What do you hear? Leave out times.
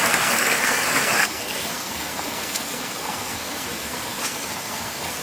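Mountain stream water running over rocks, a steady rushing.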